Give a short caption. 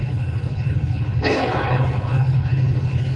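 Two Union Pacific SD70ACe diesel locomotives leading a freight train approach with a steady low engine rumble. The lead locomotive sounds its horn.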